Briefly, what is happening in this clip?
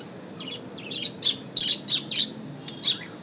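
Budgerigars chirping and chattering in bursts of rapid, sharp high chirps, with quieter stretches between the bursts.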